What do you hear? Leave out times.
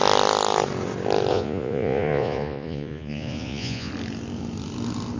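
Dirt bike engines revving up and down as bikes ride past on a dirt track.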